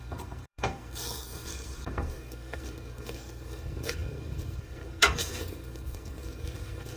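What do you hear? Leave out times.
Soaked seaweed and beef sizzling as they are stir-fried in a stainless steel pot, stirred with a wooden spatula.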